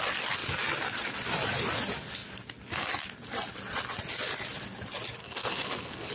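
Clear plastic packaging bag crinkling and rustling irregularly as a stack of paper napkins is pulled out of it and the bag is pushed aside.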